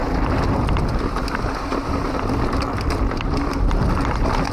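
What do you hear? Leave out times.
Pivot Mach 6 full-suspension mountain bike descending a rough dirt trail at speed: continuous tire noise on loose dirt with frequent clattering knocks from the bike over bumps, under a low rumble of wind on the microphone.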